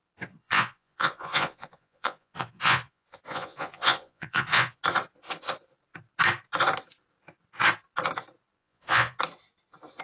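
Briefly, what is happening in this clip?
Solid wooden balls being scooped with a wooden spoon out of wooden cups and dropped into a wooden bowl: a string of sharp, irregular wooden knocks and clacks as the spoon hits the cups and the balls land against each other in the bowl.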